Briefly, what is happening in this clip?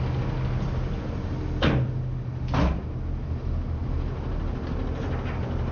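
Dump truck's diesel engine running steadily.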